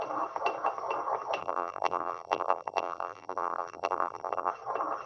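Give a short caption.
Pestle worked briskly around a mortar, grinding and scraping gum acacia, oil and water together into a primary emulsion.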